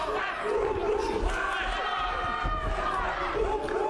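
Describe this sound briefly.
Boxing crowd shouting and yelling, many voices at once, in a large hall.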